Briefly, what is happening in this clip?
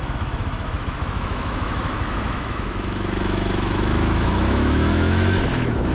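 Honda Super Cub C125's single-cylinder engine and exhaust as ridden, heard from the bike.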